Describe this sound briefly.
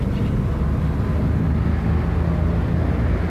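Engine of a homemade motorized reverse trike running at a steady idle, a low even rumble.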